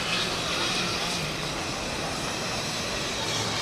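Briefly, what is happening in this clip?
Steady rushing noise of fast river water running through a narrow rock gorge.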